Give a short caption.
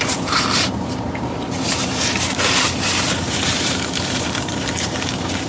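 Close-up mouth sounds of a person biting into and chewing a breakfast burrito: wet chewing with scattered small clicks.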